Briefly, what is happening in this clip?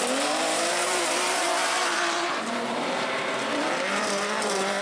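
Several autocross buggy engines revving high and dropping again and again, overlapping, as the cars accelerate and lift through the corners of a dirt track.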